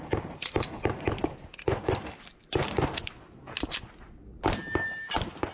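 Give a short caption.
Rapid pistol gunfire during a USPSA stage run: dozens of shots, many fired in quick pairs, with short pauses between strings. A brief metallic ring follows a few of the shots.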